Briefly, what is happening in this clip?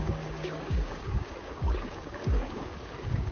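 Shallow river current rushing and trickling around the legs of anglers wading in it, with irregular low rumbles throughout.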